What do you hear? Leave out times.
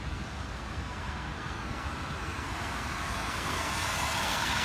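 Cars passing close by on a rain-wet road, their tyres hissing and each pass swelling and fading, over a steady low rumble.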